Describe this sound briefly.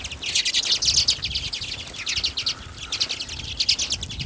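A flock of redpolls twittering.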